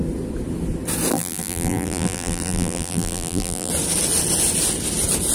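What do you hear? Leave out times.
Close handling noise as a plastic bag is worked and a sleeve brushes over the microphone.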